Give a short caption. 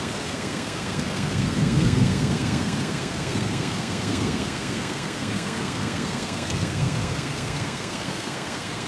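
Steady rain with rolling thunder.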